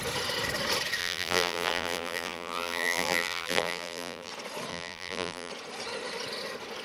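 Radio-controlled scale monster trucks racing on a dirt track: their motors whine and rise in pitch as they accelerate, with the noise of tyres on dirt. Sharp knocks sound as they hit and land off the ramps, the loudest about three and a half seconds in.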